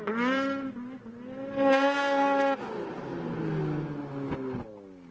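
Snowmobile engine revving hard, its pitch sweeping up, then held high and loud, dropping lower about three seconds in and winding steadily down near the end as the sled is crashed and the throttle lets off.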